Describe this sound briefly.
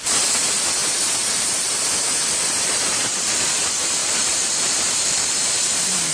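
Hypertherm Powermax 45 XP plasma cutter on a CNC table cutting steel plate.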